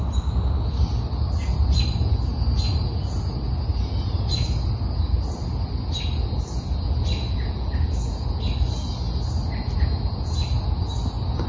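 Evening insect chorus: a steady high-pitched insect buzz runs on without a break, with a short sharp call repeating about once a second, over a low rumble of background noise.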